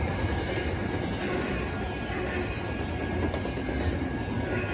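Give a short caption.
Double-stack container freight train passing over a grade crossing: a steady heavy rumble of wheels on rail with a thin high steady tone over it.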